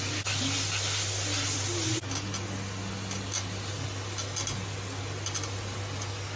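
Steady low hum with a hiss of food cooking in a steel kadai. The hiss is brighter while the gravy is stirred, and it changes abruptly about two seconds in. Later a few light clicks sound as fried potato pieces are dropped in by hand from a steel plate.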